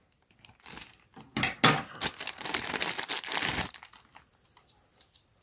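Thin clear plastic toy bag crinkling and rustling as it is torn open and the toy is pulled out: a run of sharp, crackly rustles from about a second in, loudest near two seconds, dying away to faint handling noises after about four seconds.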